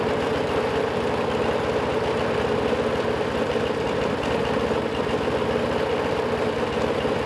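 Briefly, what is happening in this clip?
Small single-cylinder lawn mower engine running steadily on gasoline vapor drawn through a hose from a canister.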